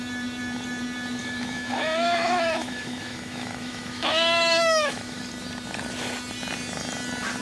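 Kitten meowing: two high, arching meows about two seconds apart, each close to a second long, with the end of an earlier meow right at the start.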